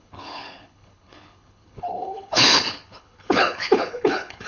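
A woman's breathy sob breaking into a loud burst of laughter about two and a half seconds in, then rhythmic laughing at about three pulses a second.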